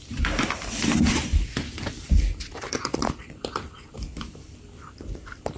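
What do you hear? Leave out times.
A cat chewing dry kibble: irregular crisp crunches coming in bursts.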